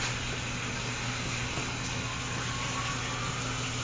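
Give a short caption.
Steady low hum with an even hiss over it, from a running household appliance such as a fan; nothing starts or stops.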